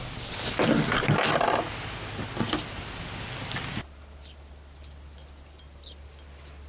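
Fishing tackle and a plastic bag handled on a camp table: rustling with a cluster of sharp clicks and clatter, loudest about a second in. A little past halfway it cuts off suddenly to a quiet low hum with a few faint ticks.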